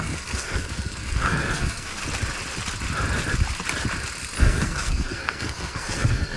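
Mountain bike rolling over a rough dirt trail: irregular rumble and rattle from the tyres and frame, with a harder thump about four and a half seconds in.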